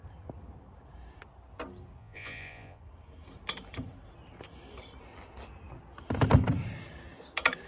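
Socket and hand tools on the cylinder head nuts of an air-cooled Wisconsin engine: scattered light metal clicks and taps, then a louder grinding clunk about six seconds in and a quick run of sharp clicks about a second later.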